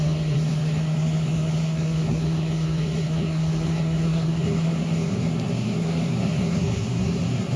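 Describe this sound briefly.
Pro-street class turbocharged diesel pickup engine idling steadily while hitched to a pulling sled.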